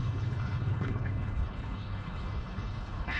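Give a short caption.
Large mining hydraulic excavator's diesel engine running steadily, heard from on the machine itself.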